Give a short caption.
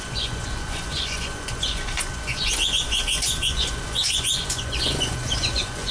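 American goldfinches twittering.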